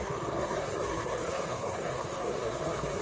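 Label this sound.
gas burner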